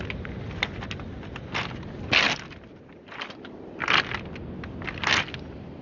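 Footsteps crunching on a beach of rounded pebbles, the stones grinding and clattering under each tread: about seven steps at an uneven walking pace.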